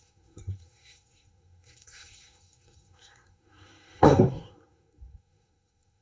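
Wine poured from a glass bottle over venison in a baking dish: a faint trickle and drip of liquid, then one loud knock about four seconds in.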